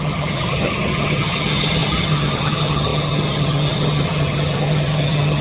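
Airbus A320's twin jet engines at low taxi thrust as the airliner taxis and turns toward the runway: a steady low hum under an even jet hiss.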